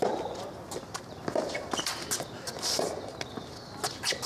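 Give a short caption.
Soft tennis rally.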